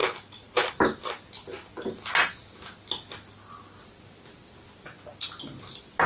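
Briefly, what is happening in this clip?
A person biting and chewing a hard, dense chunk of dried edible clay: irregular sharp crunches as it breaks between the teeth.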